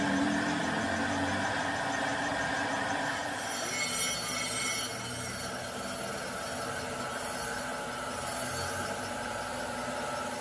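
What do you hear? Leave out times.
Metal lathe spinning a six-cylinder crankshaft while the cutting tool turns down a welded-up journal: a steady machine drone with scraping cutting noise.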